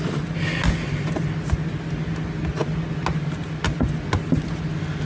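Window-tint squeegee clicking and tapping against the inside of a car windshield while film is worked down: a handful of scattered light ticks and a louder knock near the end, over a steady low hum.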